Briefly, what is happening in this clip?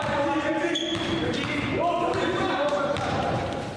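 Basketball game sound in a gym hall: a ball dribbling and bouncing on the hardwood floor, sneakers giving short high squeaks, and players' voices calling out.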